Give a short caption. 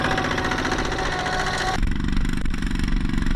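Two-wheel walking tractors' single-cylinder diesel engines running steadily while pulling loaded trailers through a muddy field. The sound changes abruptly a couple of times as one tractor gives way to another.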